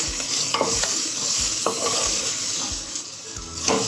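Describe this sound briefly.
Besan-stuffed okra and baby onions frying in hot mustard oil, sizzling steadily.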